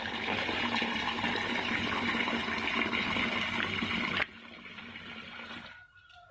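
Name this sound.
water tap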